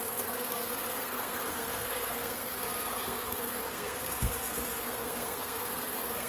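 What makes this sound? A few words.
insects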